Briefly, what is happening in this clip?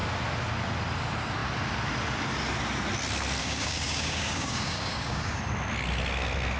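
A freight train of empty coal hoppers rolling past, with the low hum of its GE ES44AC diesel locomotive running steadily.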